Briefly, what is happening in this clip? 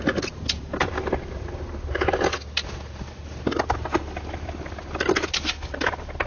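T10 Torx screwdriver backing small screws out of a sewing machine's plastic case: irregular small clicks, ticks and scrapes of the bit in the screw heads, with the loosened metal screws clinking now and then.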